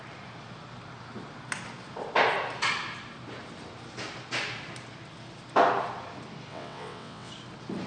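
A handful of sharp knocks and clacks of hard parts and tools being handled in a car's engine bay, the loudest about five and a half seconds in.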